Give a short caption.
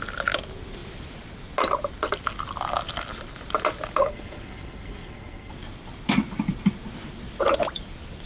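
Hot tea poured from a porcelain teapot into small glass tea glasses, among several sharp clinks of glass and china on saucers and a metal tray.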